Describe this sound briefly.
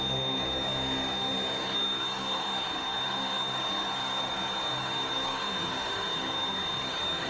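Table-mounted router running at speed with a steady high whine, its bit cutting reeds into a turned wooden dome finial held in a fixture.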